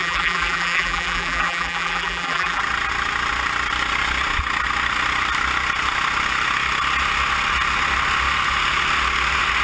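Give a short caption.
Kart engine running at speed, heard close up from onboard, under a steady rushing noise.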